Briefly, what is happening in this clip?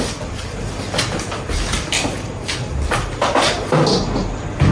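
Knocks, thumps and clatter of a plastic air fryer being handled, carried and set down on a kitchen counter.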